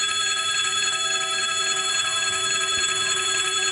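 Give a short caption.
Railway crossing warning bell ringing without a break.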